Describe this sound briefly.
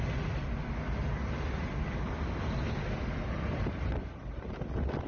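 Car driving at highway speed, heard from inside the cabin: a steady rumble of road and wind noise, with wind on the microphone.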